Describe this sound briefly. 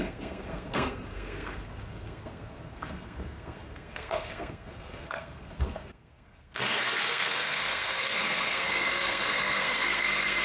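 A few sharp clicks and knocks as a one-handed bar clamp is tightened on a wooden workpiece.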